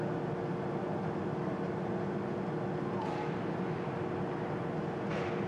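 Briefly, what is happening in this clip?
Steady background hum and din of an indoor ice rink during a youth hockey game.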